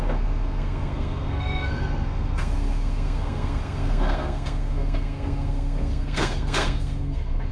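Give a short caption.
Inside a Kowloon Motor Bus Alexander Dennis Enviro400 double-decker standing at a stop, the engine runs with a steady hum.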